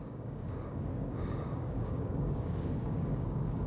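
Car cabin noise while driving: a steady low rumble of engine and tyres on a wet road, slowly growing louder.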